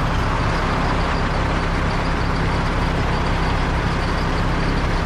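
Summer suburban street ambience: a steady low rumble of distant traffic, with a faint high note pulsing evenly above it.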